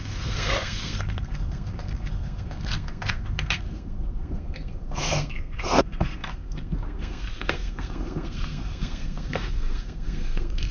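Close-up eating sounds: chewing, with scattered short clicks and scrapes from chopsticks and an opened tin can on the table.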